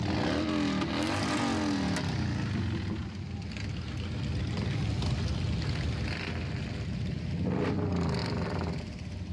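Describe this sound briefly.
A procession of cruiser and touring motorcycles riding past close by at low speed, one after another.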